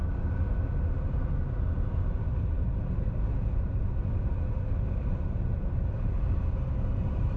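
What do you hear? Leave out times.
Volvo semi truck driving at a steady pace: a continuous low engine drone with road and tyre noise and a few held steady tones above it, unchanging throughout.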